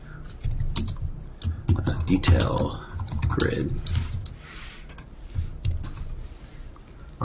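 Typing on a computer keyboard: irregular runs of keystrokes as a line of code is entered.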